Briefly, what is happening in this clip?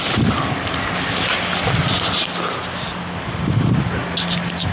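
Bushwhacking through dense undergrowth: leaves and branches rustling and brushing against a handheld camera, with footsteps and twigs cracking in irregular sharp clicks.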